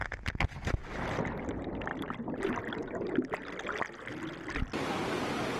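Rushing water at a waterfall, with several sharp knocks in the first second. About five seconds in, the sound cuts to a steadier, even rush of falling water.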